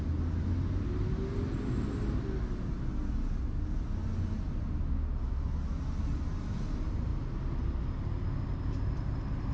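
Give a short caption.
A motor vehicle engine running steadily over a constant low rumble, its note wavering up and down.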